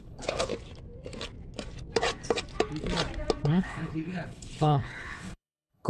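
Crab curry being mixed by hand in an aluminium pot, with irregular crunching and clicking of crab shell against the metal. A voice talks in the second half, and the sound cuts off just before the end.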